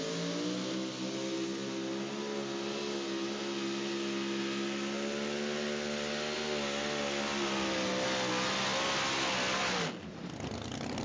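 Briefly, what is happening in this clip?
Supercharged engine of a super modified two-wheel-drive pulling truck running at full throttle under the sled's load, its pitch slowly falling as the sled bogs it down.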